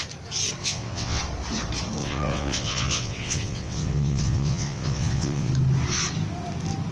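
Cats eating dry kibble off a concrete floor: scattered short crunches and clicks, over a low rumble from the handheld camera being moved.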